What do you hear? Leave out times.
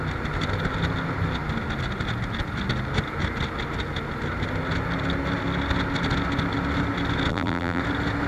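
Jet boat engine running at speed, its pitch dipping and rising a few times as the throttle changes, over a steady rush of noise from the boat moving through the water.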